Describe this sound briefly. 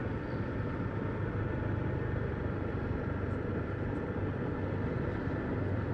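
Honda CG Titan's single-cylinder engine under way with a steady rush of road and wind noise.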